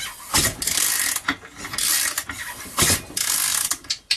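Socket and ratchet turning a Yamaha IT490 490 cc two-stroke single over by hand, against compression with its decompression valve closed. The ratchet rasps in repeated bursts of clicking, with a couple of sharp knocks, at about half a second and three seconds in.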